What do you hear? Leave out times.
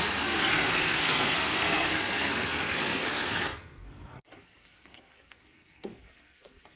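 Pressure washer wand with a fan nozzle rinsing wet limestone paving: a steady hiss of spray over the stone.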